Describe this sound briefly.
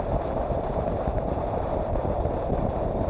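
Steady rush of wind on the microphone mixed with the engine and tyre noise of a motorcycle cruising at motorway speed.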